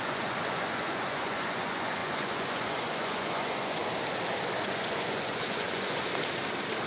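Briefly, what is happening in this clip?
River water rushing over rock ledges and low cascades in rapids: a steady, unbroken rush of white water.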